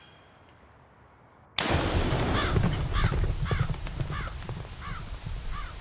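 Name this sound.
gunshot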